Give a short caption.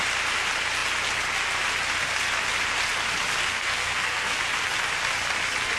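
Theatre audience applauding steadily after a ballet performance ends.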